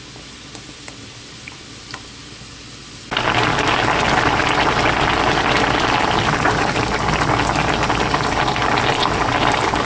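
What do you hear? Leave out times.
Thick spicy red sauce with glass noodles, cabbage and sausage bubbling hard in a frying pan, a dense crackling bubbling with small pops.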